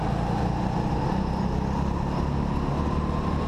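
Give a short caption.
Indoor racing go-kart's motor running hard, heard from on board over a heavy rumble. Its pitch climbs slowly along each straight and drops back going into the corners, several times over.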